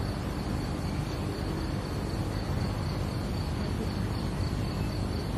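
Field crickets chirring steadily in a high, thin continuous band over a low, even outdoor rumble.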